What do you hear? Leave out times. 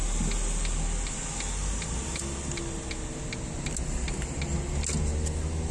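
Car driving, with steady engine and tyre-on-road rumble heard from inside the cabin.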